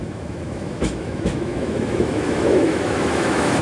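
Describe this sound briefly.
Irish Rail 2800 class diesel multiple unit passing close by over the switches: diesel engine hum and wheel and rail noise build to a peak as the bogies go past.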